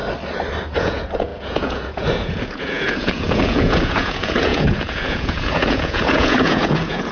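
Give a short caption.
Mountain bike rolling over a rough trail, a steady rough noise that rises and falls.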